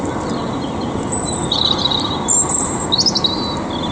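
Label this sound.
red fox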